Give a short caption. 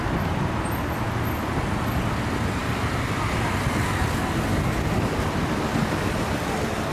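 Steady road traffic noise: a continuous rumble of passing cars, with no single vehicle standing out.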